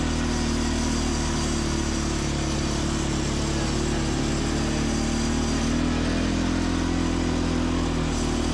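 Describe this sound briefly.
CFMoto ATV engine running while riding, its pitch shifting up and down a few times with the throttle, over a steady rushing noise.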